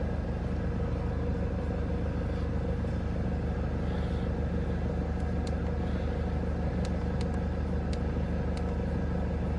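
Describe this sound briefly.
Volkswagen Vanagon (T3) engine running steadily with an even low hum, heard through the van's open side door.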